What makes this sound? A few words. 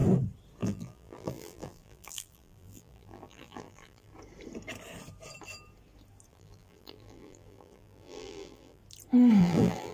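chewing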